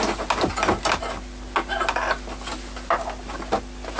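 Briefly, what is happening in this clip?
Irregular small clicks, taps and light scrapes of a router-table fence being handled and refitted.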